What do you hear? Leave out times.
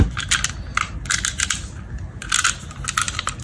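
Plastic case of a miniature circuit breaker being worked apart by hand: a run of small clicks, snaps and scrapes.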